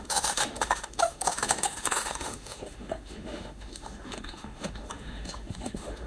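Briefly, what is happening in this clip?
Golden retriever biting and chewing a raw cabbage head.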